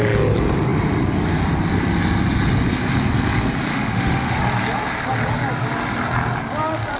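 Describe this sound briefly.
A field of Street Stock race cars running laps on a paved oval, their engines droning throughout.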